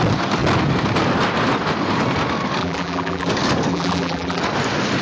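Twister II wooden roller coaster train running fast down the track: a loud, continuous rumble and clatter of the wheels on the wooden track, mixed with wind on the microphone. Riders' screaming rises up right at the very end.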